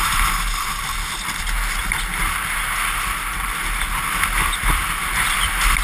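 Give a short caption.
Downhill mountain bike (a Morewood Makulu) running fast down a dirt forest trail: a steady, rough rush of tyre noise and frame and chain rattle, with wind buffeting the helmet camera's microphone as a low rumble. A few sharp clicks or knocks from the bike stand out, spread through the run.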